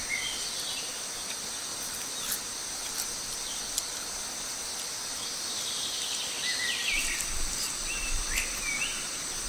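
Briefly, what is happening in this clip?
Steady high-pitched trilling of a night insect chorus, crickets and cicadas.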